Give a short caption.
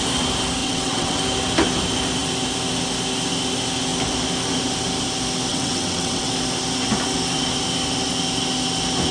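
Steady hum and hiss of a powered-up Mazak CNC turning center standing idle, holding several fixed tones.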